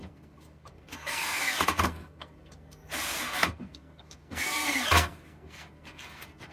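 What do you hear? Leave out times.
Cordless drill driving a homemade wooden scroll saw's crank mechanism. It hums steadily and speeds up in about ten short bursts, each with a rising and falling whine.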